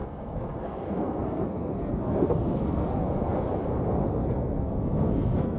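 Wind buffeting an action camera's microphone and water rushing and spraying around a surfboard as it rides a wave. There is a single sharp hit just after the start.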